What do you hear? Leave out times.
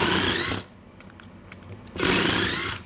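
Parts of a disassembled DeWalt DCH273 rotary hammer being handled on a wooden table: plastic and metal housing pieces clicking and knocking as they are moved and fitted.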